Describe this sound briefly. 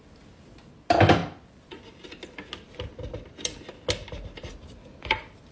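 Food processor parts being handled: the plastic bowl and lid clack and the metal slicing disc knocks as it is lifted off. There are a few separate bursts of clatter.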